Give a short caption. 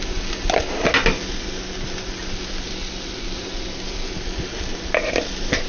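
Cabbage, onion and dumplings sizzling steadily in a cast iron skillet.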